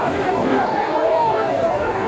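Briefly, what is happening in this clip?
A large crowd of ultras supporters chanting and shouting together, many voices overlapping continuously.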